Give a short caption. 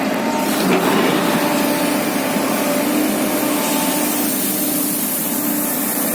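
Hydraulic excavator's diesel engine running steadily under working load, with the hydraulics working the arm and bucket.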